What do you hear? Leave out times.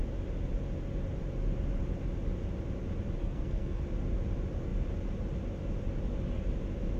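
Steady road noise inside a moving car's cabin: tyres rolling on the pavement and the engine running at cruising speed.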